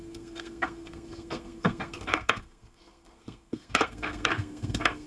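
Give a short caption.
Knife blade chopping garlic cloves on a wooden cutting board: quick, irregular light taps.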